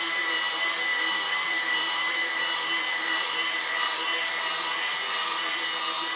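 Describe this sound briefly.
The small electric motor of an RC tipper truck's tipping mechanism whining steadily as it lowers the dump body.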